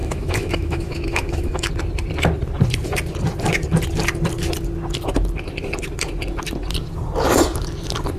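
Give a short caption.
Close-miked chewing and wet mouth smacking of a person eating mutton curry and rice by hand, full of small wet clicks, with the squish of fingers mixing rice into curry gravy. One louder wet smack comes late on.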